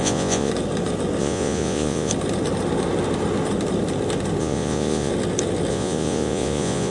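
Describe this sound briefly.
HO-scale brass model 4-6-2 steam locomotive running on its track: a steady whir of the small electric motor and gears with wheels rolling on the rails, and a few light clicks.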